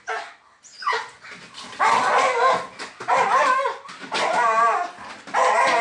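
Muzzled dog barking and whining in a run of long, wavering cries, about one a second, after a short falling yelp about a second in. This is an aggressive, highly stressed dog straining against being held.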